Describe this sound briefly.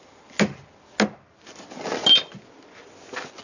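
Hammer driving nails through an OSB board into round wooden blocks.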